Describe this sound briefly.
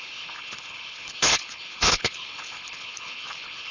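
A handful of short, sharp knocks against a quiet room, spaced irregularly.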